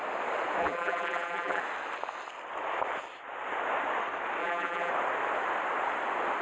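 Sea surf washing over a rocky shore: a steady hiss that eases briefly about halfway through and swells again, with a few faint clicks.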